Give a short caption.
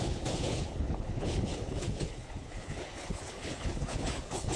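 Train running, heard from on board.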